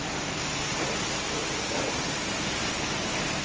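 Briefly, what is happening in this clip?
Plastic recycling line machinery running: a steady, loud, even roar from the conveyors and shredder.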